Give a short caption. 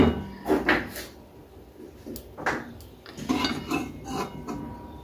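A metal serving spoon clinking and scraping in a pan as curry is dished onto a plate, making scattered light clinks.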